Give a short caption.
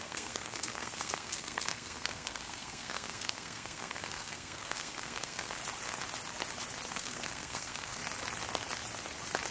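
Steady rain falling, an even hiss scattered with many sharp ticks of nearby drops.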